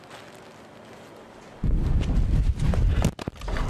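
Low hiss for about two seconds, then loud, low handling noise on the camera's microphone as the camera is picked up and moved, with a sharp knock and a brief dropout a little past three seconds in.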